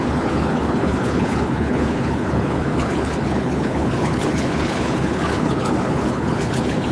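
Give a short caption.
A boat engine running steadily, a fast low throb under a continuous rushing of water and wind.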